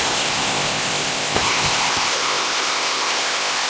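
Steady rushing of a tall waterfall plunging onto rocks and into its pool, an even hiss with no pauses. It steps up in loudness about one and a half seconds in.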